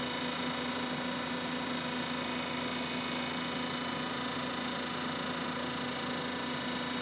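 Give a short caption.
Ikegai AX25N CNC lathe running under power: a steady mechanical hum with several constant tones, unchanging throughout.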